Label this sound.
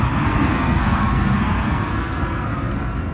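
vehicle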